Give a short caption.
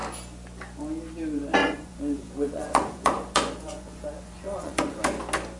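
Light, scattered taps and clicks of wood on wood as hands work at a dovetailed joint, about ten separate knocks. A few faint murmured words sit between them over a steady low electrical hum.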